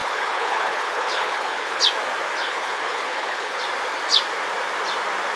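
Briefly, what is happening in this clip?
A juvenile Eurasian tree sparrow gives short, high chirps, each dropping in pitch.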